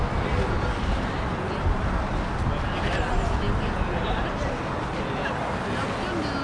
Soundscapes > Urban
20250312 JardinsMontbau Humans,A lot of noise
Urban Ambience Recording in collab with Narcís Monturiol Institute, Barcelona, March 2025. Using a Zoom H-1 Recorder.
A, Humans, Jardins, lot, Montbau, noise